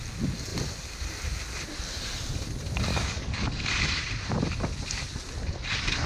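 Wind buffeting a skier's body-mounted action-camera microphone during a downhill run, a low rumble, with skis hissing and scraping over snow. The scraping grows stronger and choppier about halfway through.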